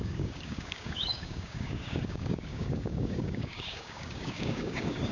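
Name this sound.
wind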